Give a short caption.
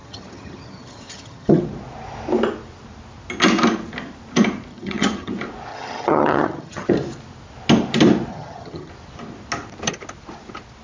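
A series of knocks as a wood blank is handled at a Jet lathe's headstock.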